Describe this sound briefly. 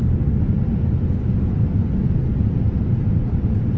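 Steady cabin noise inside a Boeing 787-9 airliner descending on approach: an even low rumble of engines and rushing air, with a faint steady hum running through it.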